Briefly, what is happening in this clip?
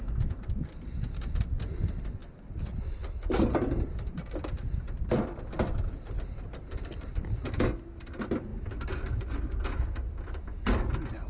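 Heavy old Coca-Cola vending machine being handled by hand.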